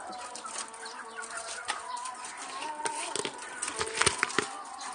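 Poultry clucking and chirping, with a few sharp knocks about four seconds in.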